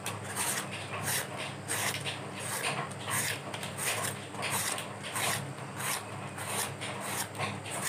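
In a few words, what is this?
fruit peeling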